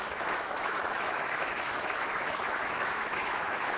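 Applause from members of a parliament's plenary chamber: steady, even clapping from many hands.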